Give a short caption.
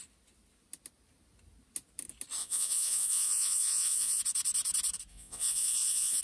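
Plastic model parts being sanded by hand.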